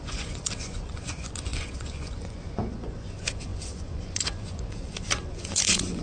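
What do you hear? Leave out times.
Ratchet wrench turning a socket on a glow-plug terminal nut of a small diesel engine: a few faint clicks.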